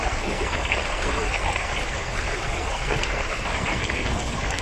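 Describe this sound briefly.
Small mountain stream babbling steadily over stones, with a low rumble underneath.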